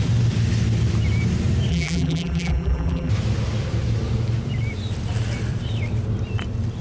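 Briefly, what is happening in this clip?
A chert flake struck against a steel file, giving a couple of sharp scraping clicks as it throws sparks into steel wool.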